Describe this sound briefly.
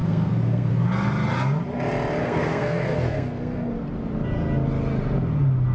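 Modified car engine running loud, revved up and back down several times.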